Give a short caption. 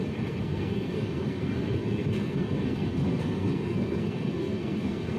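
Indian Railways express train's coaches rolling past a station platform: a steady low rumble of wheels on rails.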